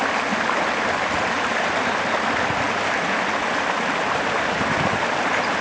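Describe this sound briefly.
Shallow creek running over rocks in a riffle: a steady rushing, burbling water sound.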